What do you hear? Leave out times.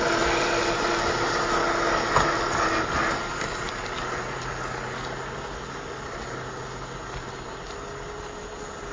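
Electric drive motor and geartrain of a Traxxas TRX-4 RC crawler whining steadily as it drives.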